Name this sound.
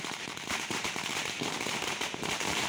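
firecracker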